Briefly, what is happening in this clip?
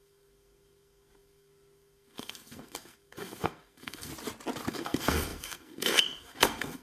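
Cardboard box and paper packaging being handled and unpacked: irregular crinkling and rustling of paper and cardboard with small knocks.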